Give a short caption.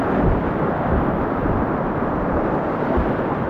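Whitewater rapids rushing around a kayak as it runs a Grade 3 river gorge, a steady loud roar of water.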